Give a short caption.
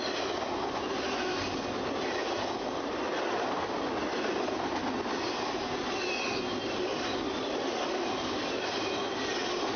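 CSX intermodal freight train's container and trailer cars rolling past at speed close by: a steady loud rumble and rattle of steel wheels on rail, with clicking over rail joints and many brief high wheel squeals.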